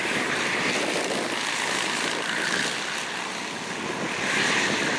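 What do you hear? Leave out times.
Racing kart engines at high revs as a pack laps the circuit.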